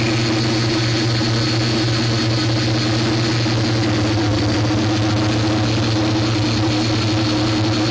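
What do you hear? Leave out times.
A camera drone's electric motors and propellers running steadily close to the microphone: a loud, even hum with a faint high whine over it.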